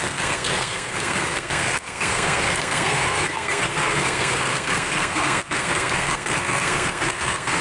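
Chopped spice paste and lemongrass sizzling steadily in hot oil in a wok as it is sautéed.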